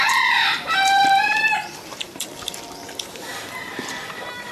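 A rooster crowing once, a loud call of about two seconds that rises and then holds a level pitch at the end.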